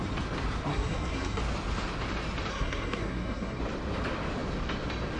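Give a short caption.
Freight train passing.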